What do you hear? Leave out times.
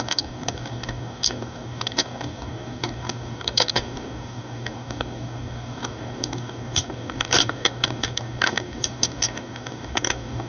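Plastic Lego bricks clicking and tapping as they are handled and pressed together: scattered sharp clicks, with quick clusters of clicks in several places. A faint steady low hum runs underneath.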